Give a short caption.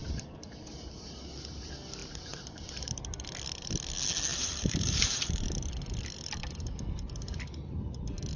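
Spinning reel being cranked to retrieve line, its gears ticking rapidly.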